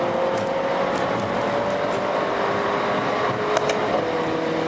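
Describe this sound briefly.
Mercedes-AMG A 45's turbocharged 2.0-litre four-cylinder at full throttle, heard from inside the cabin. The revs climb through the gears, falling at each quick upshift of the seven-speed dual-clutch gearbox, about three shifts per pull. There are two such pulls.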